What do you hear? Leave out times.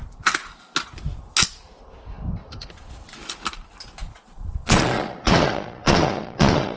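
Rifle gunfire on an outdoor range.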